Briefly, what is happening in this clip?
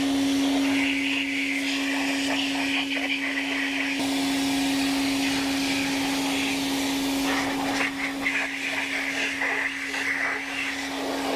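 Vacuum cleaner run as a blower, its motor whining at a steady pitch while air rushes out of a hose with a paper cone nozzle, blowing rinse water off a wet car's body.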